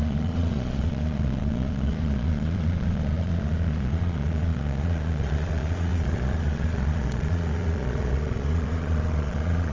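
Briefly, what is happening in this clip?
Parked P865 light rail car, powered up with its pantograph raised, giving off a steady low hum and rumble from its onboard equipment that does not change.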